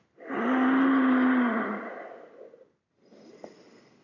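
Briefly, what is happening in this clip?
A person breathing heavily while holding a yoga backbend (camel pose): four audible breaths, two of them long sighing exhales with a low hum of the voice, the first of these the loudest.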